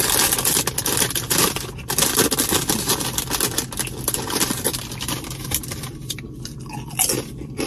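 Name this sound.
chip bag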